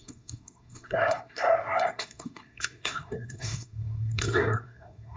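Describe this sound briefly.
A person chewing soft bread close to the microphone: scattered wet mouth clicks and smacks, fairly quiet.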